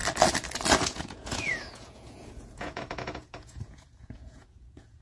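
Foil wrapper of a 2022 Topps Series One baseball card pack crinkling loudly for about two seconds as it is torn open. Then come softer rustles and clicks as the cards are slid out of the wrapper.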